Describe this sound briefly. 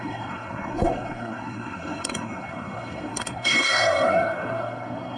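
Diesel engines of a tractor and a JCB 3DX backhoe loader running steadily.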